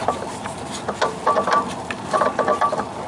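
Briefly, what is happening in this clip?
Scattered light clicks and knocks, in a few short clusters, as a hand handles the new alternator clutch pulley against engine-bay parts while fitting it onto the alternator shaft threads.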